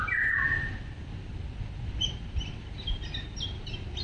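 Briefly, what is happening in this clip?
Wild songbirds calling and singing in woodland.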